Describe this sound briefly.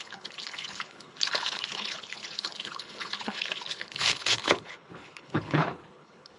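Kitchen knife cutting salad vegetables on a wooden cutting board.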